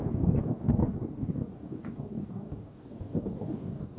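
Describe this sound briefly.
A thunderclap: a low rumble builds.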